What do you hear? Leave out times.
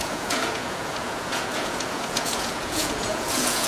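Classroom room tone: a steady hiss with brief scratchy rustles of notebook paper being handled and written on, scattered through it.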